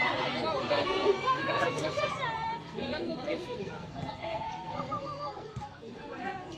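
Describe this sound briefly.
Many overlapping high voices chattering and calling out at once, with no single clear speaker.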